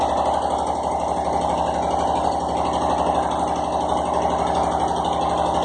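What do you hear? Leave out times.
A motor running with a loud, steady drone.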